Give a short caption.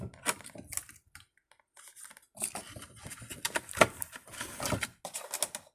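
Hot Wheels monster truck packaging, a clear plastic shell with a printed card insert, being handled: scattered plastic clicks.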